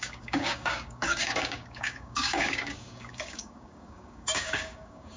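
Metal ladle scraping and knocking against a steel pan while stirring rasam: several short scrapes and knocks, the loudest about two and a half seconds in. A single clink with a brief ring follows about four and a half seconds in.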